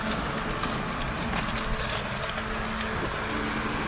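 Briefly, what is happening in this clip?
Luba 5000 AWD robotic lawn mower's electric motors running with a steady low hum as it drives and cuts over grass, with a few faint ticks.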